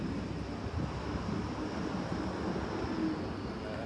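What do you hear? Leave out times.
Busy street ambience.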